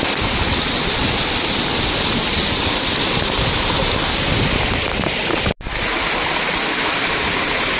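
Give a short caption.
Water running over a low stone ledge and splashing into a shallow rocky pool, a steady rushing sound.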